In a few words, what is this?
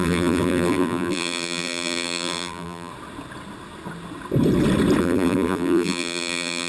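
scuba regulator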